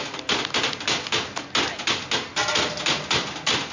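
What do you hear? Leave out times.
Fast trash-can drumming: two drummers beating sticks on galvanized metal trash cans and yellow buckets in a rapid, dense run of strikes.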